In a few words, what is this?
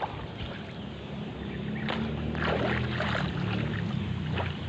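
footsteps in water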